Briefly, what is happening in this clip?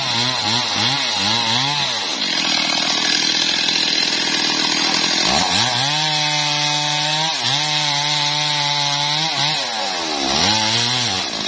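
Stihl MS 382 two-stroke chainsaw cutting through a mahogany log.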